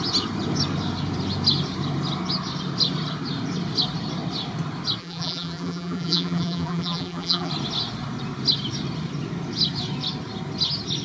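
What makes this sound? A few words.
bird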